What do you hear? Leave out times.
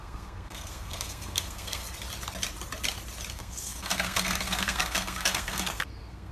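Wire balloon whisk beating cream-cheese batter in a stainless steel bowl, its wires ticking rapidly against the bowl. It comes in two spells with a pause between, as beaten egg is whisked into the cheesecake batter.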